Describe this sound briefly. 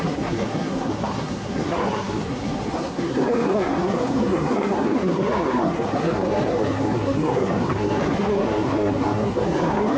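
Rough sea.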